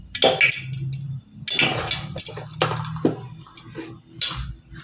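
Cooking oil crackling and popping in a metal pot as it heats for a tempering, with irregular sharp pops a few times a second.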